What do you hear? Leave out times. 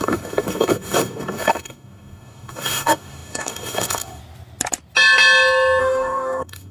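Hands handling a toy remote-control excavator, its box and its plastic handset: rattling, scraping and clicking of cardboard and plastic.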